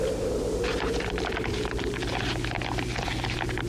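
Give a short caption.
A wooden writing tablet and reed pen being handled.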